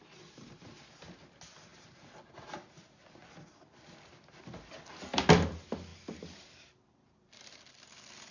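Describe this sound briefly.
A cardboard shoe box being handled and opened, with tissue paper rustling and crinkling.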